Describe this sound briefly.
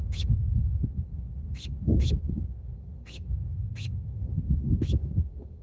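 House finches giving short, high chirping call notes, about a dozen at irregular intervals, over a low rumble.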